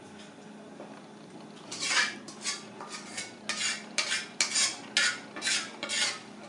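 A ladle scraping chili sauce around a wok: about fifteen quick scrapes, starting about one and a half seconds in and stopping near the end.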